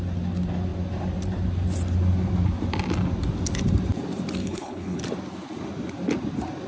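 Small plastic clicks and rattles of a toy RC car's body shell and battery pack being handled, with one loud sharp click about six seconds in. A steady low hum runs under the first half and stops about three and a half seconds in.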